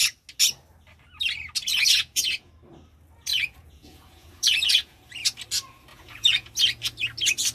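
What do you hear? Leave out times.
Budgerigars chattering and warbling.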